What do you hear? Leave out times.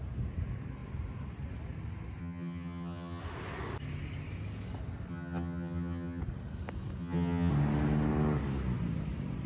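Road traffic passing close by: a steady rumble of tyres and engines.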